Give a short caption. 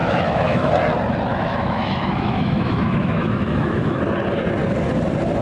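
Aermacchi MB-339 jet trainer's turbojet passing close overhead, a steady loud rushing jet noise.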